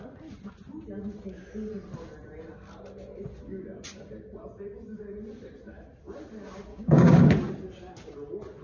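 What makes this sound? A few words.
tool handling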